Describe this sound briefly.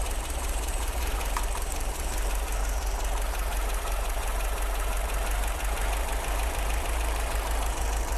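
MGB's 1.8-litre B-series four-cylinder engine idling steadily while its twin SU carburettors are being balanced by small turns of their adjusting screws.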